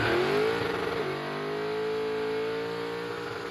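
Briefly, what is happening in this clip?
Holden Commodore burnout car revving hard.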